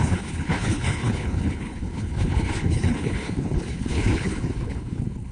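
Rumbling and several dull knocks of a small truck tumbling down a steep hillside, with the loudest knock a little before the end.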